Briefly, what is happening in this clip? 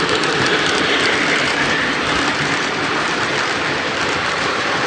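Lionel O gauge model steam locomotive and its freight cars rolling past on three-rail track.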